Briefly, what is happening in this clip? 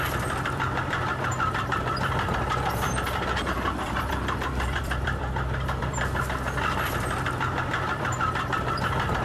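Diesel engine of a D20P mini bulldozer running steadily.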